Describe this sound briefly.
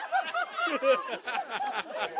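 A group of people whooping, cheering and laughing over one another.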